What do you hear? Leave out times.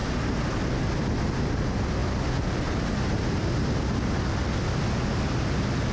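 Single-engine light aircraft's piston engine and propeller running steadily in flight, with a low hum under heavy rushing airflow over a camera mounted beneath the wing.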